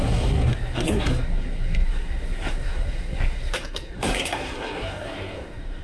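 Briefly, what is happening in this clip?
Ferry cabin door being unlocked and opened.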